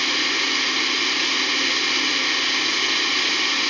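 Countertop blender running steadily at full speed, its motor whirring as it blends a thick chocolate malted milkshake of ice cream, milk and chocolate sauce.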